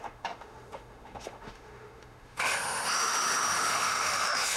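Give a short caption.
Light clicks and taps of hardware being handled.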